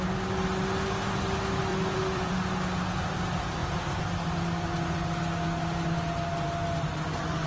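A Duck amphibious tour vehicle's engine and drivetrain running steadily under way, heard from the passenger seats: a continuous drone with a whining tone that shifts slightly in pitch.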